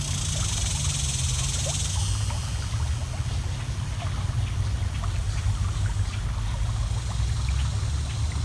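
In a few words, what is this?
creek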